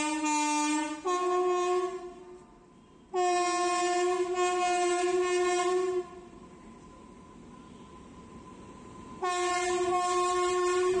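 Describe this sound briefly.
WAP-7 electric locomotive's air horn sounding five long blasts as the express approaches and runs through the halt.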